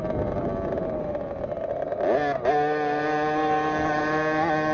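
KTM SX50 two-stroke 50cc minibike engine heard from on board. Its pitch sags slowly for about three seconds, then rises sharply as the throttle opens and holds at steady high revs.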